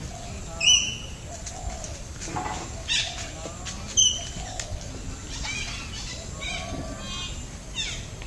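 A handful of high-pitched animal calls: two short, sharp chirps about a second and four seconds in are the loudest, with several fainter squeaky calls that fall in pitch between them.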